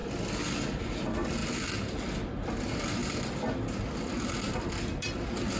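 Steady soft hiss-like background noise with scattered faint crackles and ticks.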